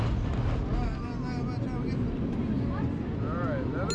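San Francisco cable car rolling along its rails, a steady low rumble, with passengers' voices faintly in the background.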